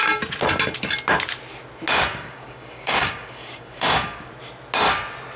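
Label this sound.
hammer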